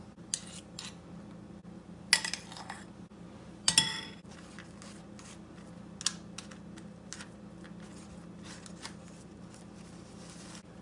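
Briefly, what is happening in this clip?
Metal spoon scraping and tapping against disposable aluminium foil trays while spreading mashed potato, a string of scattered light scrapes and clicks.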